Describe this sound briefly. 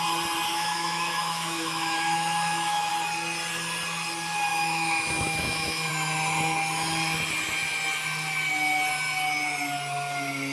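Pneumatic random-orbital sander sanding a car's boot lid: a steady air-motor whine over a hiss of abrasive on the panel.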